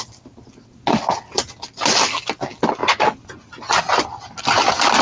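Plastic shrink wrap crinkling and tearing as it is stripped off a trading-card hobby box, in scattered short rustling bursts.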